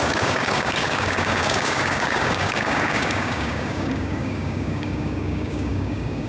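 A small group of people applauding; the clapping dies away about three seconds in, leaving a steady low hum.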